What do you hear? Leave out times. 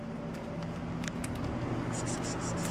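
Steady low hum of a vehicle engine and street traffic, with a few faint clicks.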